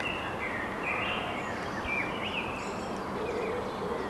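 Small birds chirping in short calls that rise and fall in pitch, over a steady outdoor hiss.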